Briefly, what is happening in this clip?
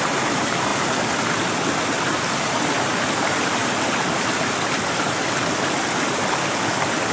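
Shallow rainwater runoff in a normally dry ravine bed (rambla) rushing and splashing over stones and gravel: a steady, unbroken rush of running water.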